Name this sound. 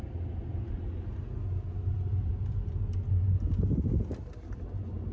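car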